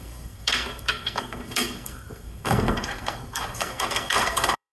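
Irregular knocks, clicks and rattles of hands and tools working on a Briggs & Stratton L-head mower engine's top cover and recoil starter, denser in the second half, cut off abruptly near the end.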